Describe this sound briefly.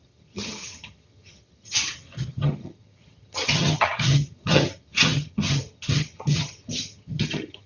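Repeated brushing and wiping strokes as the flower-arranging work table is cleared of leaf and stem debris.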